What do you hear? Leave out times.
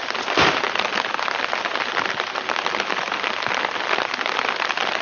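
Steady rain falling, a dense hiss of small drop ticks.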